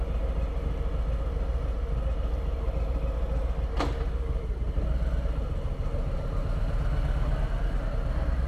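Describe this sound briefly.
2019 Harley-Davidson Low Rider's V-twin engine running at low speed, with a strong steady rumble.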